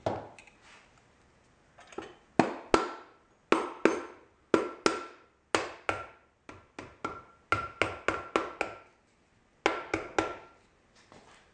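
Rubber mallet tapping the finned cast end bell of a Dayton 2 hp electric motor to seat it during reassembly. About two dozen quick blows come in runs at roughly three a second, each with a short metallic ring.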